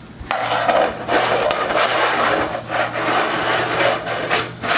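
Continuous scraping and rubbing against a hard wood-look floor. It starts suddenly about half a second in and swells and dips unevenly.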